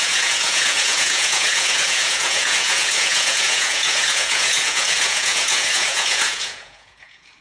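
Ice cubes rattling hard inside a cocktail shaker during a vigorous shake. The rattle runs for about seven seconds and then stops.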